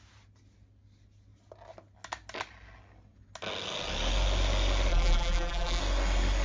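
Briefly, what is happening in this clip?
Scattered clicks, knocks and rustles as a foam pad is fitted to an electric orbital polisher.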